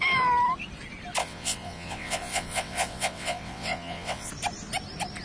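A puppy gives one short high whine, about half a second long and dipping at the end. Then comes an irregular run of sharp crunching steps on gravelly dirt, about three to four a second.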